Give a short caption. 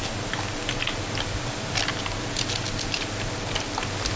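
Scattered clicks of a computer mouse, irregular and spread through the whole stretch, over a steady low electrical hum.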